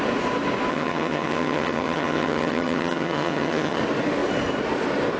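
Interior of a Kawasaki R143 subway car running through the tunnel and into a station: steady rumble of the wheels on the rails, with a faint whine that fades out about halfway through.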